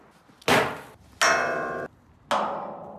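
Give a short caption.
Six sharp hits one after another, a hockey puck striking hard objects: some dull knocks, others metallic clangs that ring on with several tones and die away.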